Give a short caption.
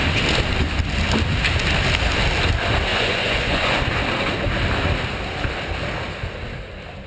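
Loud, steady rushing noise of the blast wind, dust cloud and flying debris sweeping over the camera at the foot of a 2,000-foot structural steel guyed TV tower as it is felled by explosives, with a few scattered knocks.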